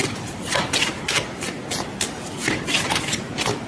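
Tarot cards being shuffled and handled by hand: faint, irregular clicks and flicks of card stock.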